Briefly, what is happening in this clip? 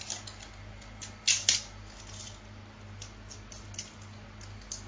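Handling noise of a smartphone being turned over in the hands and set down on a cloth.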